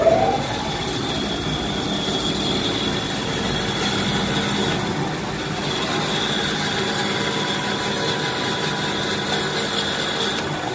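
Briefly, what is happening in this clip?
Hand towel cutting and bagging machine starting up.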